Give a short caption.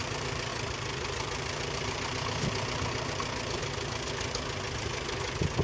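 1942 Fordson Model N's 4.4-litre four-cylinder petrol/TVO engine running steadily.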